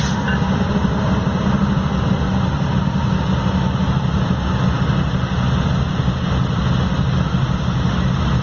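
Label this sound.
diesel locomotive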